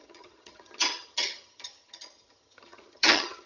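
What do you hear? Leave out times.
About a dozen short clicks and knocks, some in quick pairs, from a screwdriver and parts against the steel chassis of an HP ProDesk 600 G1 desktop as a fan is refitted.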